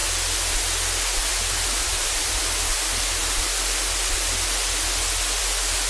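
Loud, steady static hiss with a low hum underneath; no other sound stands out from it.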